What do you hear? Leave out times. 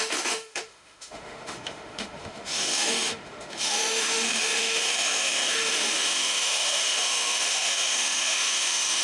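Ryobi 18 V cordless drill boring holes through a steel frame with a twist bit.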